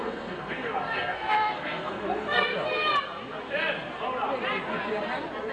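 Overlapping chatter of many voices talking at once, with no single clear speaker.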